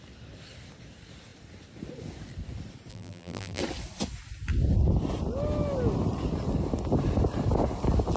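Wind buffeting the microphone and the rush of a board's edges carving down a snow slope at speed, growing much louder about four and a half seconds in.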